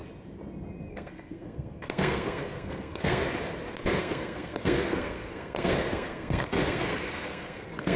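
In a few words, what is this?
fireworks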